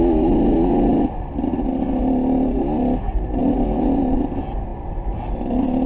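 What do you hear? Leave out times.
A vehicle engine running and revving up and down again and again as it is driven, with a steady low rumble under it.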